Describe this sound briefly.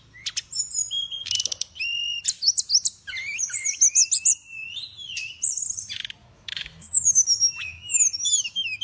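Caged sikatan rimba dada coklat (jungle flycatcher) singing continuously in full voice: a rapid, varied run of high warbling phrases, trills and sharp chips with only brief pauses.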